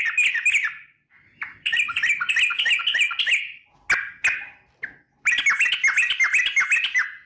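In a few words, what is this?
bulbul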